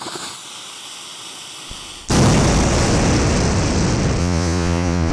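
A sudden loud explosion-like blast about two and a half seconds in, which goes on as a heavy, continuous rumble. It follows a softer hiss and a low rumble that build up just before it.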